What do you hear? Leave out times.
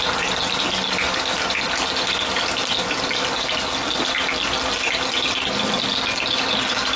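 Meatballs shallow-frying in hot oil: a steady, dense crackling sizzle.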